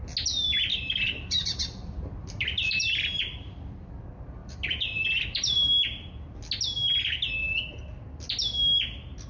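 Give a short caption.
Caged songbirds of the kind Vietnamese keepers call sâu đầu đỏ singing against each other.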